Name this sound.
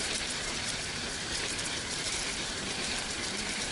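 ambience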